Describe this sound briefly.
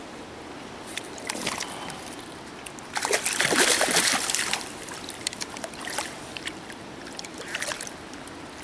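A hooked trout thrashing and splashing at the pond's surface as it is played and landed in a landing net: irregular splashes.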